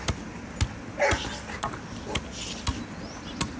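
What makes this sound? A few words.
chopping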